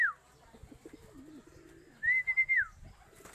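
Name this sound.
whistle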